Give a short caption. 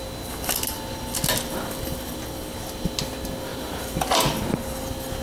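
A handful of separate light metallic clicks and clinks as a loosened bicycle pedal is unthreaded by hand from its crank arm and handled.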